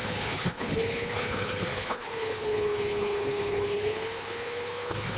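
Samsung Easy 1600 W canister vacuum cleaner running steadily, its motor whine sagging slightly in pitch about halfway through and then climbing back.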